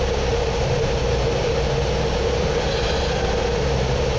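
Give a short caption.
Steady room noise: an even hiss with a constant mid-pitched hum and a low rumble underneath, unchanging throughout.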